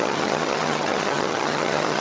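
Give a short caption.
White water of a rocky mountain stream cascading over boulders.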